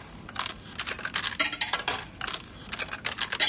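New 10-sen coins dropped one after another into a CC6100 coin changer's acceptor. They clatter and click through the mechanism in several quick bursts as it is calibrated to learn the coin.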